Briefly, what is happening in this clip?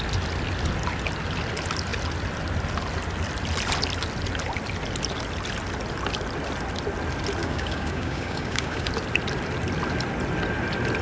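Steady rushing and lapping of the Rhine's water at the bank.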